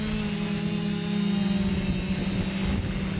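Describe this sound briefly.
Drone's propellers and motors buzzing steadily, the hum shifting slightly up and down in pitch, over a thin steady high whine.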